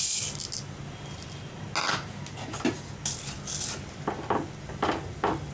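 Dry roasted vermicelli rustling as it is poured into a pan of hot milk, stopping suddenly about half a second in. After a short lull, a wooden spatula stirs the pan, knocking and scraping against its side in a string of short taps.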